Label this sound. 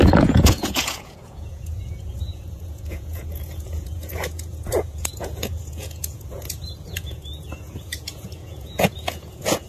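knife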